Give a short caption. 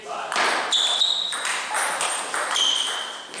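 Table tennis rallies: the celluloid ball clicking off bats and the table, ringing in a large hall.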